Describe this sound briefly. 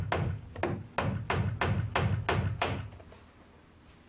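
Hand hammer driving nails into a wooden tongue-and-groove soffit board.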